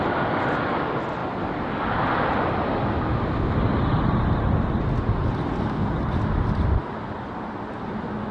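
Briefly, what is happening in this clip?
Boeing 777 Freighter's GE90 jet engines running as the airliner rolls out along the runway after landing.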